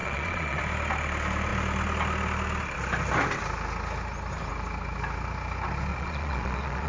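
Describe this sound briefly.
Tata TH76 backhoe loader's diesel engine running while its front bucket scoops and lifts sand. The engine speed rises and falls several times under load, with a few sharp knocks.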